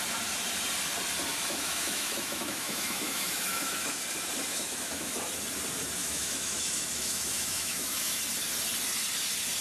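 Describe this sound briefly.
BR Standard Class 7 'Britannia' 4-6-2 steam locomotive 70013 Oliver Cromwell rolling into a station with its train, steam hissing. The sound grows steadily louder as the engine approaches and passes close by.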